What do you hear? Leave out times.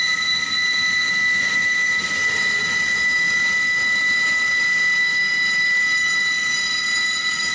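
Autorack freight cars rolling past with steel wheels squealing against the rails in steady high-pitched tones over the low rumble of the cars.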